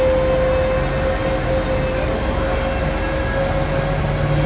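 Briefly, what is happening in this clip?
Steady mechanical drone and noise of a large exhibition tent, with a constant mid-pitched whine running through it and no distinct events.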